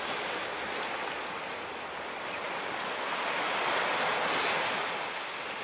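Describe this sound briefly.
Small Caribbean waves breaking and washing up a sandy beach, the surf rising and falling back as each wave comes in.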